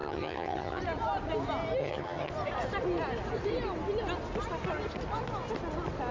SERGELS TORG, Stockholm, Sweden - Everyday city sounds
People walking on Sergels Square. Elementary school class passes by.
Recorded with Zoom H2n, 2CH setting, deadcat, handheld.
21 February